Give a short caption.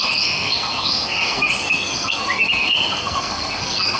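Forest ambience.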